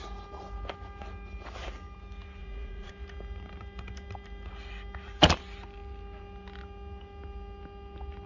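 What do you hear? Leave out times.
Steady electrical hum with a thin whine over it, while the Ducati Multistrada's handlebar switch buttons click now and then as the PIN code is entered on the dash.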